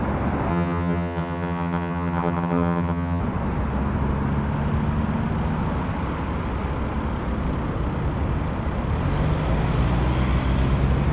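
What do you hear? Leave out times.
Busy city road traffic: steady road noise from passing cars and a coach.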